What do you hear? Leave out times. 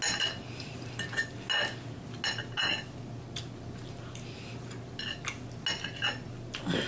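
A metal fork clinking and scraping against a dinner plate in a dozen or so irregular short clinks.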